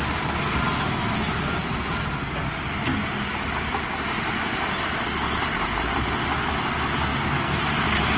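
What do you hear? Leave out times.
Heavy diesel earthmoving machinery running under load, steady throughout.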